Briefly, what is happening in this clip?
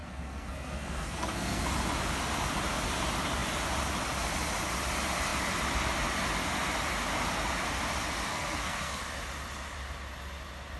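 Two coupled Class 720 Aventra electric multiple units passing through the station at speed.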